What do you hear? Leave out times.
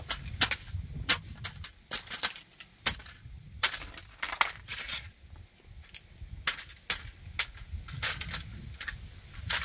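Die-cast metal and plastic model tanker truck being crushed and ground under flip-flop soles on concrete.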